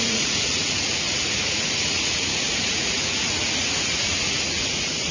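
Steady rushing hiss of water pouring over a dam spillway, even and unbroken throughout.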